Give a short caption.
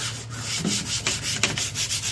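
Sanding a microwave's outer casing.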